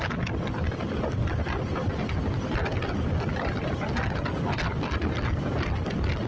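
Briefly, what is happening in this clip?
Wind rushing over the microphone together with the Suzuki V-Strom SX 250's single-cylinder engine pulling steadily at highway cruising speed.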